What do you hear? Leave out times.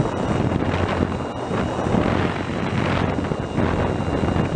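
Quadcopter drone's propellers running with a steady high-pitched whine, mixed with wind rushing over the onboard microphone.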